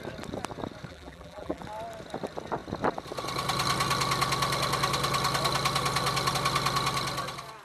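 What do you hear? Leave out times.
Rail speeder pulling an open passenger car along the track, wheels knocking and clattering.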